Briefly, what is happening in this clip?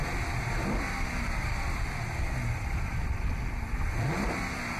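2015 Dodge Charger R/T's 5.7-litre HEMI V8 starting.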